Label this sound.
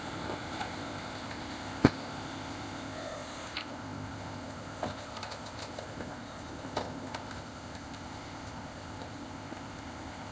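tow truck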